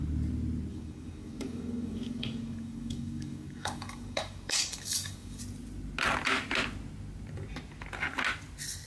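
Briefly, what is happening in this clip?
Irregular sharp crinkles and clicks of a small plastic bag of resin diamond-painting drills being handled.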